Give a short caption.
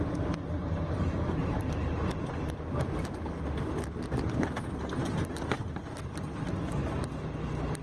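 A vehicle on the move, heard from inside the cab.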